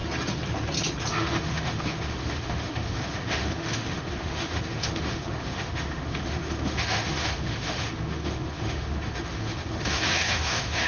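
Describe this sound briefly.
Water at a rolling boil in a stainless steel pot as pork and chicken feet are dropped in to blanch.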